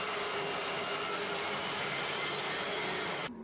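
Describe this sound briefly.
Circular saw cutting through a thick timber board.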